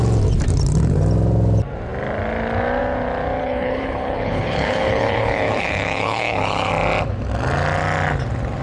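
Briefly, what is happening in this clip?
Willys CJ5 off-road competition car's engine revving hard under full load, its pitch rising and falling again and again as it climbs a loose gravel slope.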